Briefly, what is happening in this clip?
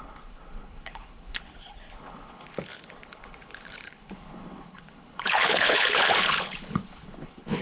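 A hooked bass thrashing at the water's surface beside a kayak.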